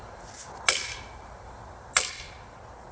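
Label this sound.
hammer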